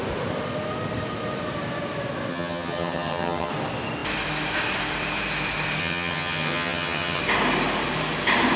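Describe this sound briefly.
Engine assembly line noise in a car plant.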